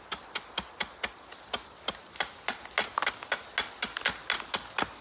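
Straight Tracker knife chopping into a sycamore hearth board: a quick run of short, sharp wooden knocks, about four a second, growing louder after about two seconds. These are small chop cuts squaring off the bow drill hearth.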